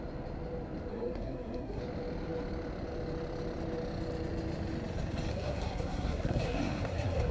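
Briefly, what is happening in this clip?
GasGas EC 300 two-stroke enduro motorcycle engine revving hard in repeated rising and falling bursts as it climbs off-road.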